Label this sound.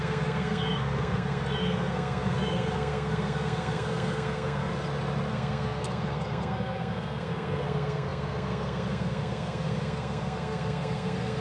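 tractor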